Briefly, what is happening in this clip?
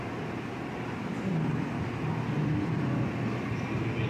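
Steady rushing noise of a glassblowing studio's gas-fired furnaces and glory holes running.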